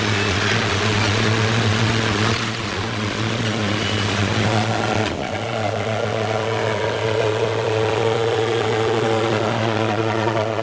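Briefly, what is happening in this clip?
Van engines running, a steady low drone with shifting higher tones over it.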